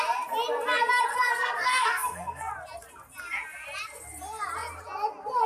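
Young children's voices speaking into a microphone, louder in the first half and quieter with pauses later.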